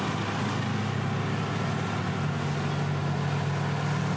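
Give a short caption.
Heavy diesel engines of vintage earthmoving machines running under load, the nearest a Caterpillar motor grader working the ground. A steady, low engine note that rises and falls a little in pitch as the machines work.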